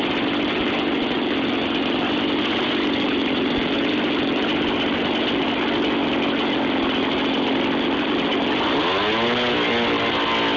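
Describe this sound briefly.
32cc McCulloch two-stroke engine running loudly through a high-flow muffler while spinning a 16x8 propeller.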